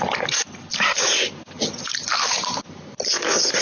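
Close-miked wet mouth sounds of eating: sucking and licking on a hard lollipop, then biting into a soft block of food. The sounds come in loud bursts with brief gaps about a half, one and a half and two and a half seconds in.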